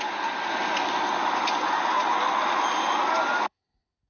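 Close-up phone recording of a house fire burning: a loud steady rushing noise with a few sharp crackles, cut off abruptly about three and a half seconds in.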